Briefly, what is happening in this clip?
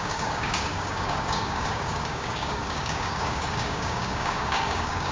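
Steady rain falling on a wet paved surface, with single drops splattering sharply here and there.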